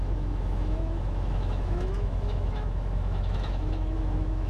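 Steady low drone of a semi-truck's diesel engine and road noise, heard from inside the cab while driving on the highway.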